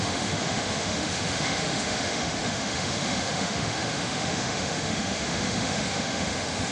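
Steady roar of a large waterfall, falling water pounding into its plunge pool.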